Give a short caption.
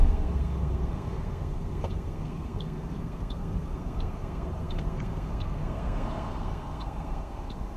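Steady road and engine noise inside a car driving in city traffic.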